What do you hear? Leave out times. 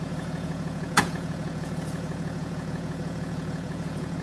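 BMW 335d's twin-turbo 3.0-litre straight-six diesel idling steadily, warming up on fresh oil.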